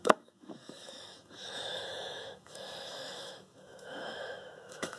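A person breathing close to the microphone: three long, noisy breaths of about a second each, after a sharp click just after the start.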